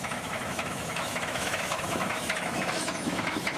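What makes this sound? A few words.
steam train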